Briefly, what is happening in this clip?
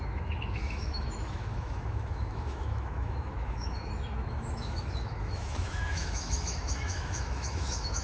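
Outdoor meadow ambience.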